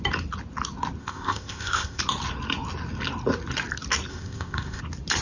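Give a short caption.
A person chewing and biting chicken adobo in coconut-milk sauce, with frequent short, sharp mouth clicks at an irregular pace.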